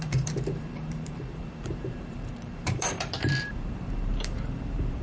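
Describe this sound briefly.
Metal scissors snipping and scraping at the sheath of a thin multi-core electric scooter hub motor cable.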